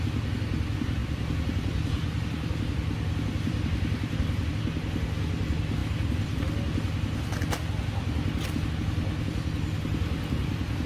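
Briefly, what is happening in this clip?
Steady low motor drone that does not change.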